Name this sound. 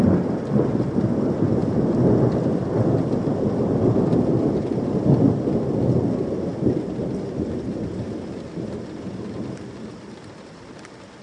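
thunder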